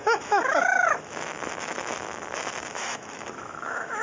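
Amazon parrot vocalizing: a quick run of short rising-and-falling calls ending in a longer arched one, taken for laughing, then a fainter call near the end.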